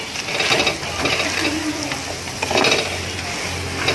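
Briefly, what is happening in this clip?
Wooden spatula stirring fried boondi (gram-flour pearls) through hot sugar syrup in a pan, with irregular knocks and scrapes of the spatula against the pan and some sizzling.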